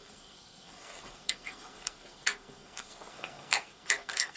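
Sharp clicks and knocks from a scoped bolt-action rifle being handled, about ten of them. They start one and a half seconds in and come faster near the end.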